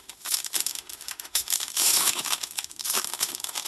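A foil baseball card pack wrapper crinkling and being torn open by hand: dense, irregular crackling and tearing, loudest about two seconds in.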